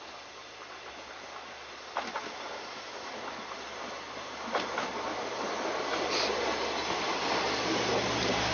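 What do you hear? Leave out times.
A diesel railcar approaching, its wheels clicking over rail joints with the clicks coming further apart and the running noise growing steadily louder.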